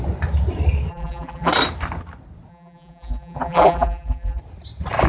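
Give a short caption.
Metal hand tools clinking as they are handled during the brake job, four separate clinks.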